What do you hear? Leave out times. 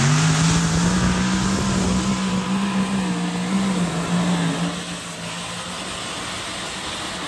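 Multi-engine modified pulling tractor revving up as it launches with the sled.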